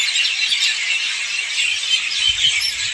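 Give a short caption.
Many small birds chirping at once in trees, a dense, steady chorus of high chirps overlapping one another.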